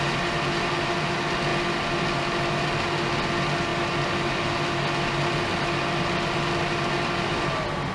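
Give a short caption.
Ultrasonic cleaning tank running with its water-circulation pump: a steady mechanical hum carrying several held tones over rushing water.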